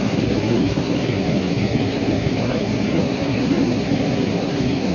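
Steady rushing of river water pouring over a low concrete weir.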